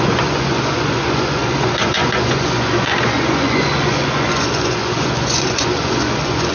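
Scissors snipping at fabric or thread: three quick, sharp snips about two seconds in, then a few softer cuts and one more a little later, over a faint low steady hum.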